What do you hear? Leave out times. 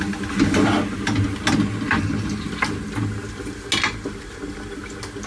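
Wooden spoon stirring chicken and tomatoes frying in a stainless steel pot, knocking and scraping against the pot over a steady sizzle.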